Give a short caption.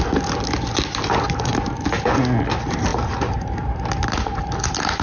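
Clear packing tape being ripped and peeled off a cardboard box, with the crumpled tape crinkling, in a series of short irregular rips. The box is taped all over.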